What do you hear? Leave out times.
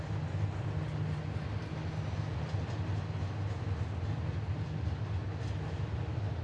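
BNSF double-stack intermodal train's container cars rolling past, a steady low rumble of steel wheels on rail.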